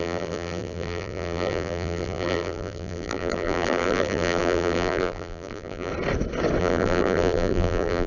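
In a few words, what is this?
skis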